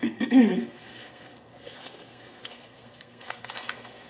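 A brief hum of the voice about half a second in, then light crinkling of paper food wrappers near the end as a burger in its wrapper is handled.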